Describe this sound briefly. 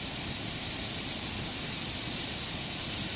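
Muddy river in flood surging fast: a steady rushing roar of floodwater with a low rumble underneath, constant in level.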